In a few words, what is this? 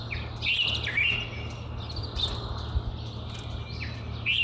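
bird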